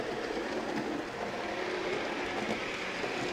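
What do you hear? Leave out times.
HO scale Thomas and Percy model locomotives, each pulling a boxcar, running along the track: a steady, quiet rolling noise of small electric motors and metal wheels on rail, with faint scattered clicks.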